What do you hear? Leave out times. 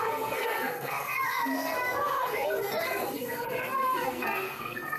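A crowd of young children all talking and calling out at once, a steady babble of many voices.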